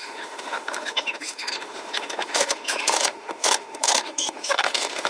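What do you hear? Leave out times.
Rustling and crinkling of sublimation transfer paper and blanket fabric being handled and smoothed, with scattered sharp taps and clicks, over a faint steady hum.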